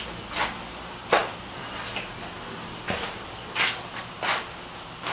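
Footsteps of slide sandals slapping on a tiled floor, about seven unhurried steps with a short pause in the middle.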